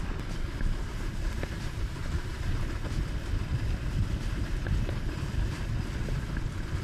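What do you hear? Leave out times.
Water and wind rushing past a camera towed behind a ski boat, a dense low rumble.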